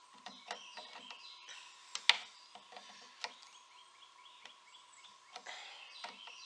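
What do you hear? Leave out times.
Scattered sharp metal clicks and ticks as pliers grip and twist a snapped-off steel screw out of a wooden chair joint.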